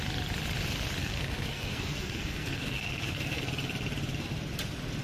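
Street traffic: a steady low rumble, with a motorcycle passing close by through the middle. A single sharp click comes near the end.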